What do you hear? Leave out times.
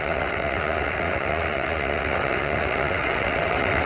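Electroputere 060-DA (LDE2100) diesel-electric locomotive's Sulzer engine running steadily and growing louder as it approaches hauling a freight train.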